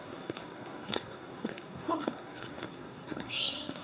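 Six-inch stiletto heels of Pleaser Captiva-609 platform shoes clicking on concrete at a walking pace, about two steps a second. Near the end a harsh, high-pitched bird call sounds once.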